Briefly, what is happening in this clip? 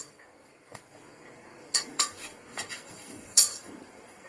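Scattered sharp clinks and light knocks of kitchen utensils on steel, a spoon against a small steel bowl and a pressure cooker being handled.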